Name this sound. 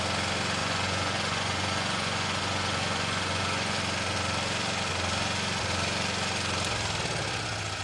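generator engine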